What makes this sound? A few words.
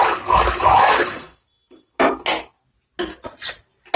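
sewing machine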